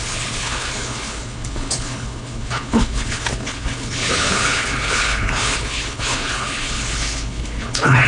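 Hands rubbing and smoothing a thin white sheet across a tabletop: soft rustling with a few light knocks, and a brief voice-like sound near the end.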